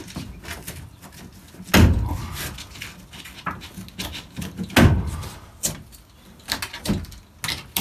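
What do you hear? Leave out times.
The plastic cab headliner panel of a Mercedes Sprinter being pried and pulled free from the roof, with scattered clicks and rubbing as the trim and popper clips are worked loose.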